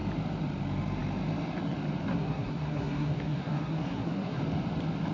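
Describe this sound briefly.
JCB backhoe loader's diesel engine running steadily at low throttle.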